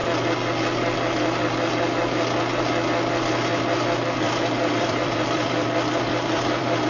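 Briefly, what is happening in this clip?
Lathe running steadily as it winds wire into a heater coil, an even mechanical hum with no change in speed.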